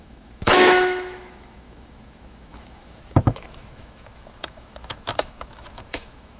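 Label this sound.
air rifle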